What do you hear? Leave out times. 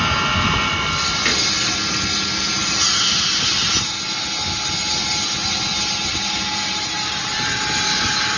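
Metalworking machine running steadily with a high whine.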